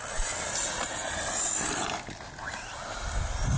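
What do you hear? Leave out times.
Tamiya XV-01 radio-controlled rally car driving on dirt, its electric motor whining up and down with the throttle, with a few sharp clacks along the way.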